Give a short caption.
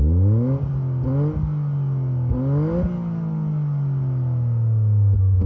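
Toyota GR Yaris turbocharged three-cylinder engine breathing through an Inoxcar full exhaust with midpipe.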